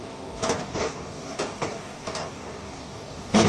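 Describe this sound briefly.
C-17 Globemaster's rear cargo ramp and doors closing.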